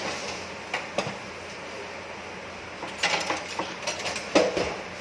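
Scattered light clicks and knocks of kitchenware being handled on a counter: the plastic parts of an electric chopper and a glass bowl of onion pieces. The loudest knock comes about four and a half seconds in.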